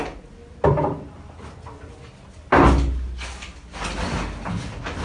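Two sharp bangs about two seconds apart, the second louder and dying away over a second, then rustling and light clatter as things are moved about while unpacking.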